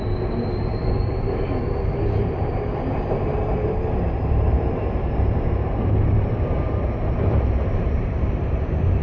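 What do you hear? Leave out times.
Onboard sound of a Kobe Municipal Subway 6000 series train accelerating away from a station: the traction motors whine in several tones that rise steadily in pitch, over a heavy rumble of wheels on rail.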